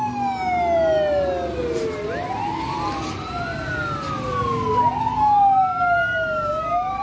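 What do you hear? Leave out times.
Fire truck sirens wailing as a convoy of fire trucks approaches.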